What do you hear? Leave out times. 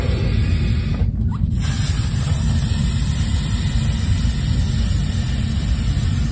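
A balloon being blown up by mouth.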